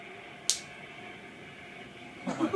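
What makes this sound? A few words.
television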